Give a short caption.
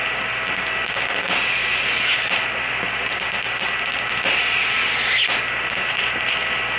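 High-voltage arcs from a flyback transformer driven by a ZVS driver.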